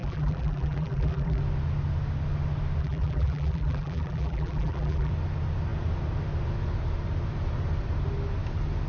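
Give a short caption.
Steady low drone of a city transit bus's engine and drivetrain heard from inside the cabin while cruising at highway speed, over an even hiss of tyres on the wet road.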